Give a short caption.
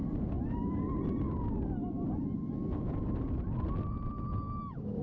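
Riders screaming and yelling on a B&M dive coaster as the train drops and runs its course, over a heavy rush of wind and train rumble on the on-ride camera's microphone.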